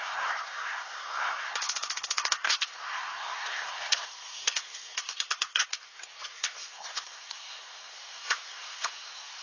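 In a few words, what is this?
drill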